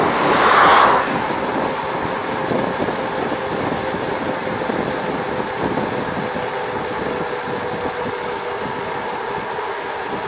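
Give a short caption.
Bicycle rolling along a paved road: steady road and wind noise with a constant hum.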